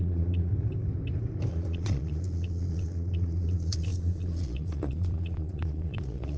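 Steady low rumble of a moving car heard from inside the cabin. A rapid, even ticking fades out a little over half a second in, and a few scattered clicks follow.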